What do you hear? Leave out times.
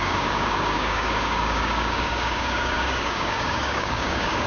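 Honda CB1300 Super Bol d'Or's inline-four engine running while the bike is ridden, its pitch rising and falling faintly with the throttle, under a steady rushing noise.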